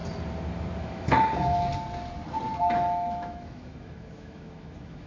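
MTR M-Train door chime: a sharp clunk, then a two-note high-low chime sounding twice, over the low rumble of the train standing at the platform.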